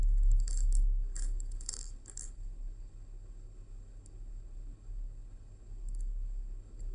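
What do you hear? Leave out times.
Small beads clinking against a glass bowl as fingers pick through them.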